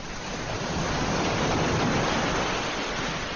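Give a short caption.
Sea surf washing onto a shore and drawing back, the wash swelling and easing in slow surges.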